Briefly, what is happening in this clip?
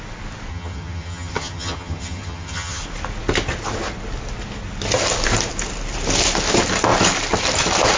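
Clear plastic film packaging being unwrapped and handled.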